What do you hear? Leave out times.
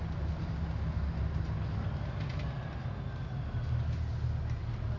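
Double-decker bus engine running with a steady low drone, heard from inside on the upper deck, with frequent rattles and clicks from the bodywork.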